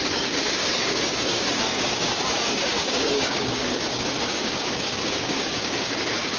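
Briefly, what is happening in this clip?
Steady rushing of an artificial rock waterfall pouring into a pool.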